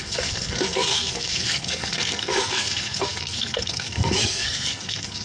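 Boiled eggs frying in hot oil in an aluminium pot: a steady sizzle, with short scrapes and knocks of a metal spatula scattered through it.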